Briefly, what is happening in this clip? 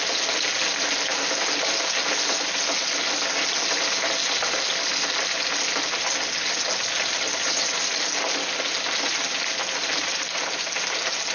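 Hot oil in an electric turkey fryer sizzling steadily, with scattered faint crackles, as the fried turkey drains above it in the raised basket.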